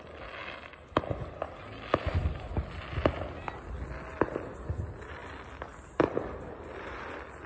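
Fireworks exploding: an irregular run of sharp bangs and pops, about a dozen, the loudest about five and a half seconds in.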